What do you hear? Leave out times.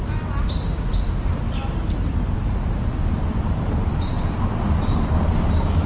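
Outdoor street ambience: a steady low rumble of city traffic with indistinct voices of people nearby.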